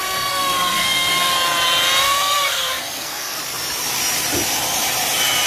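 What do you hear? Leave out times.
Electric rotary car polisher whining as its foam pad buffs the painted fender, over a rubbing hiss from the pad on the paint.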